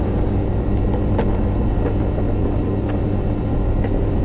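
A few faint clicks and rustles of hands twisting electrical wires together at a lamp holder, over a steady low hum.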